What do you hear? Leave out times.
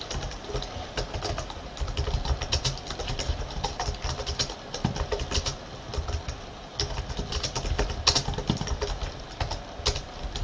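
Computer keyboard typing: runs of quick key clicks broken by short pauses.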